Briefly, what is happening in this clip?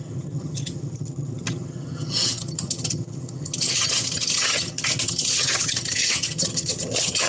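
Trading card pack wrapper crinkling and tearing as it is opened: a few light rustles.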